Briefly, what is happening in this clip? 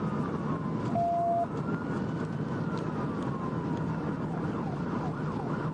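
Police siren heard from inside a cruiser at high speed: steady road and engine noise throughout.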